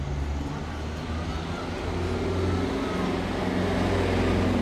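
Road traffic, with the low, steady hum of a heavy vehicle's engine close by, growing louder over the last few seconds.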